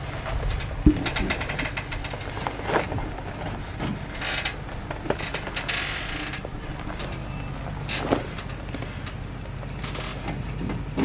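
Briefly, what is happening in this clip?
Lifted Ram Power Wagon crawling over rocks at low speed: its V8 engine running low and steady, with scattered knocks and crunches as the tires climb over the rock.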